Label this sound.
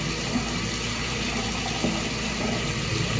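toothbrush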